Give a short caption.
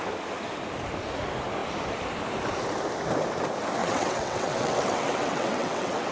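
Small waves washing over a rocky shoreline: a steady rushing surf.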